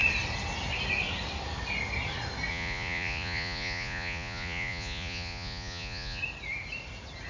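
Small birds chirping and twittering in a continuous quiet chorus of short, quick calls, over a low steady outdoor background rumble.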